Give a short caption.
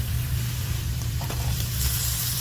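Dried anchovies and green chili pepper sizzling in oil and gochujang sauce in a nonstick frying pan, stirred with a wooden spatula that scrapes and taps the pan now and then.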